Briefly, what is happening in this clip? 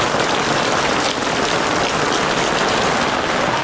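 Steady rain falling, with scattered individual drops ticking through the hiss.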